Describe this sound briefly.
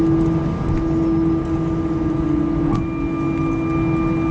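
Airbus A319 cabin noise while taxiing, heard from inside over the wing: the jet engines at idle make a low rumble and a strong steady hum.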